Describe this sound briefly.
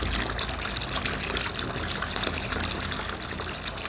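Steady rushing, trickling noise like running or pouring water, with a low rumble underneath.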